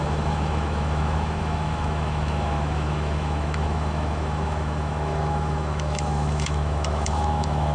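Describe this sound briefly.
A receding night train: a steady low hum with a few faint clicks.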